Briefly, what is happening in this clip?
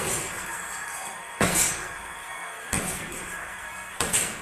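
Boxing-gloved punches landing on a hanging Jonex punching bag.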